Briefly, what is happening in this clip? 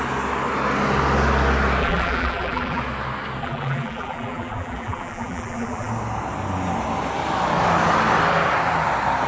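Road traffic: motor vehicles passing by.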